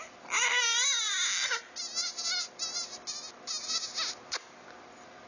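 Infant crying: one long wail falling in pitch, then a string of short, broken sobbing cries that stop about a second and a half before the end. Fussy crying for attention, which the mother calls 'dengo' (wanting to be pampered), not crying from pain.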